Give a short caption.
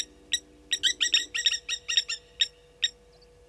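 Blacksmith lapwings giving alarm calls at a slender mongoose.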